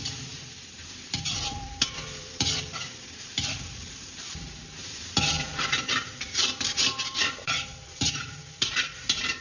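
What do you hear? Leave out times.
Eggs sizzling in hot oil in a black iron kadai.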